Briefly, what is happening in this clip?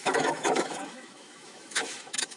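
Dry bamboo poles knocking and clattering as they are handled and shifted among river stones: irregular sharp knocks.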